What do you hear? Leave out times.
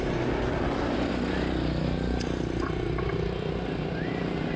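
Motorcycle ridden along a paved road, its engine running steadily under even road and wind noise.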